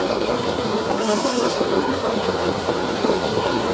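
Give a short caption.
Steady mechanical running noise, even throughout, with no speech.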